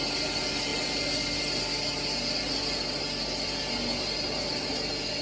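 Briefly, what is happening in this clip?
20 HP blower-type impact pulverizer running at speed while grinding rice husk fed into its hopper. A steady, loud machine noise that holds its pitch, with several constant tones over an even rush.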